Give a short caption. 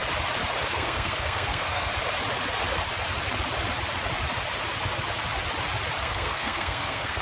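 Steady, even rushing of water, as from a forest stream, with no change throughout; the cock-of-the-rock gives no calls.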